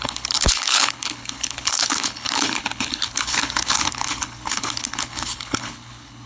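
Foil wrapper of a trading-card pack being torn open and crinkled in the hands, with a sharp crackle a little under half a second in. The crinkling fades out near the end.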